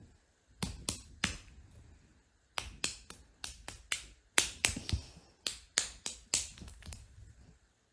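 A run of sharp, separate clicks or taps: three about a second in, then more than a dozen more at an uneven pace from about three seconds in until about seven seconds in.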